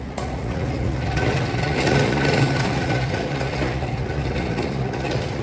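A wheelchair being pushed along, its wheels and frame rattling continuously as it rolls over the floor, over a steady low hum.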